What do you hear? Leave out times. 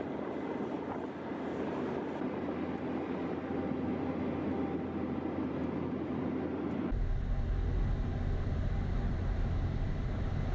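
Tile plow running under load as it pulls plastic drain tile into the soil: steady, loud heavy-machine running noise.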